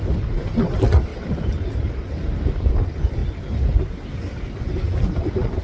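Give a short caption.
Wind buffeting the microphone, a low, uneven rumble.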